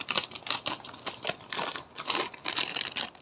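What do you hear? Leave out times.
Plastic packaging crinkling and rustling in quick bursts as a beaded necklace set is unwrapped by hand, with small clicks of the jewellery pieces being moved.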